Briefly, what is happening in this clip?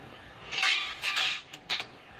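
Metal camping gear being handled and set down.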